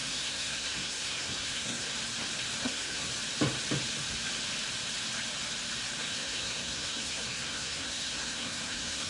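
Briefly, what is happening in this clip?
Hot oil in a deep fryer sizzling steadily while chicken wings fry.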